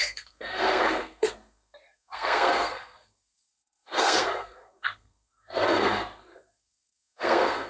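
A person's breathing close to a clip-on microphone: about five heavy breaths at an even pace, with a couple of small clicks between them.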